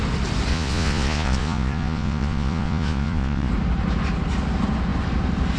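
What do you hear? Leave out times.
A machine engine running steadily throughout.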